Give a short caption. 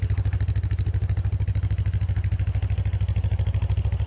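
A 1954 John Deere 40's two-cylinder engine running steadily under load while pulling a disc harrow through tilled soil.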